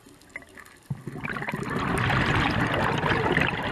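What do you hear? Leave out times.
Scuba diver breathing through a regulator underwater.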